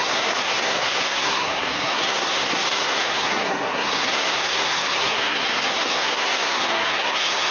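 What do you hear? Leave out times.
Ocean surf breaking on the shore, with wind on the microphone.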